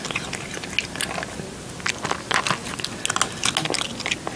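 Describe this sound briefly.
A cat crunching dry kibble from a bowl: irregular sharp crunches as it bites and chews.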